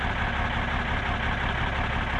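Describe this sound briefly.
Cummins Big Cam IV 400 straight-six diesel of a 1988 Kenworth K100E running at a steady idle.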